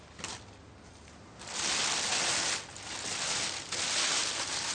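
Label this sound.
plastic wrap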